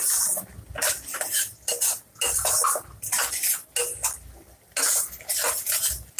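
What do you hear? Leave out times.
Flat metal spatula scraping and clinking against a stainless steel kadai in quick, irregular strokes, stirring a thick spice paste as it is fried (the koshano stage of cooking the masala).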